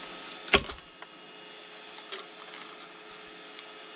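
A 3D-printed PVB filament bust breaks loose from the printer's build plate with one sharp crack. A few faint clicks and handling knocks follow as it is lifted and turned over, over a low steady hum.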